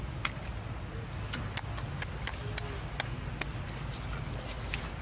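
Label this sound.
clicks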